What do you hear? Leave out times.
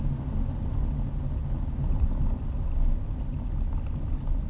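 Dodge Charger running flat out at a steady high speed, heard from inside the cabin: a loud, even rumble of engine, tyres and wind noise with a steady pitch. Two short clicks sound late on.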